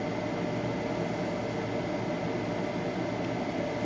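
Steady low background hiss with faint steady hum tones, and no distinct events: workbench room tone.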